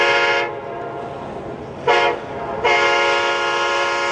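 Train horn blowing in a pattern of blasts: a long blast that ends in the first second, a short blast about two seconds in, then a long blast of about two seconds near the end.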